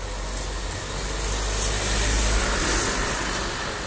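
Electric hydraulic power pack running, its motor and pump making a steady low rumble that swells louder a little past halfway through and then eases.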